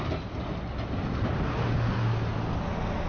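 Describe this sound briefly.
Steady low rumble and road noise of a moving vehicle, with no single pass-by standing out.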